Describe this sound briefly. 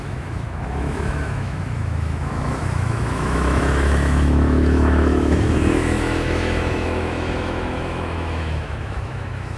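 A motor vehicle's engine passing by.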